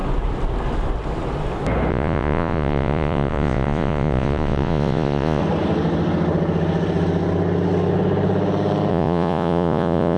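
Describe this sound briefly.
A de Havilland Canada DHC-2 Beaver floatplane's radial engine and propeller drone steadily as the plane runs across the water at speed.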